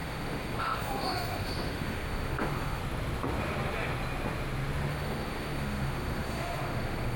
花蓮市果菜市場, Hualien County - Fruit and vegetable market
walking in the Fruit and vegetable market, Traffic Sound, Chat
Binaural recordings